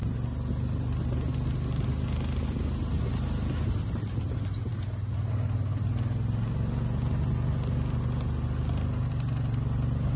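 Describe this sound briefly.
Vehicle engine running steadily as it drives along.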